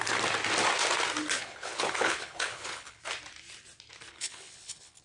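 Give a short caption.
Brown pattern paper rustling and crinkling as it is lifted, laid down and smoothed flat on a table by hand.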